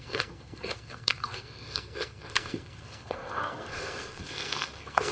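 Biting into and chewing a McDonald's chicken burger: a run of short crackly crunches with wet mouth sounds as the bun and chicken are bitten and munched.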